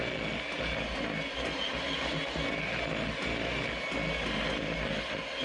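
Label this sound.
hand mixer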